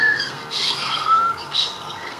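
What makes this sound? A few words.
bird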